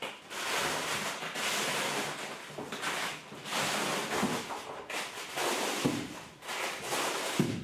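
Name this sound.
tar paper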